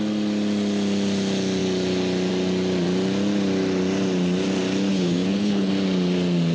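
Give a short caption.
John Deere pro farm pulling tractor's turbocharged diesel engine running flat out under load as it drags the sled, its pitch wavering quickly.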